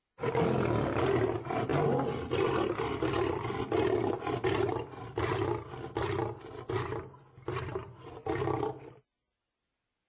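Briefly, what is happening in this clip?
Lion roaring: one loud full roar.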